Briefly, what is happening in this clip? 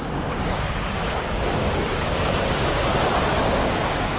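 Wind buffeting the microphone over the steady wash of surf.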